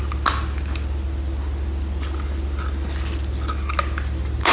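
A plastic Pikachu-shaped container being handled and opened, giving a sharp click about half a second in, a smaller one near four seconds, and a louder plastic clack near the end, with faint handling rustles between.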